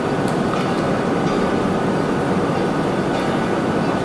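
Steady, even background hiss with no speech and no distinct events.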